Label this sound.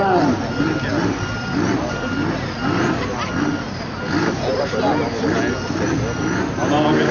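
combine harvester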